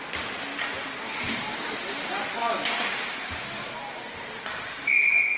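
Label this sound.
whistle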